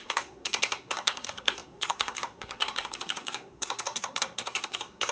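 Clicky blue mechanical switches on an E-YOOSO Z737 keyboard being pressed in quick runs of sharp clicks with short pauses between. It is the loud click typical of blue switches.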